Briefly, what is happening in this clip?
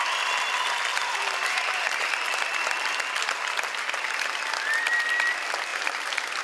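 Audience applauding steadily, a dense sustained clapping that greets the performers' bow.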